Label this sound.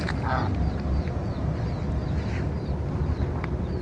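goose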